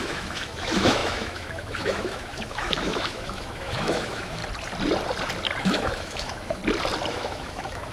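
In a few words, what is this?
kayak paddle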